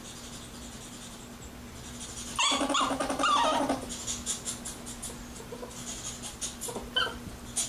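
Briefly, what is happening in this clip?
Ferret vocalizing during mating.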